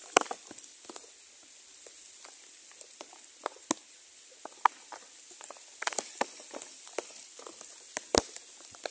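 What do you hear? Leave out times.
Irregular rustling and sharp crackling clicks in bursts, as of leaves and twigs in a bird's nest being disturbed, heaviest in a few clusters with quieter stretches between.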